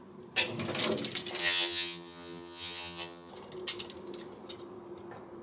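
Steel tape measure being picked up and its blade pulled out, a metallic clattering rattle lasting about a second and a half, followed by a few lighter clicks of handling. A faint steady hum runs underneath.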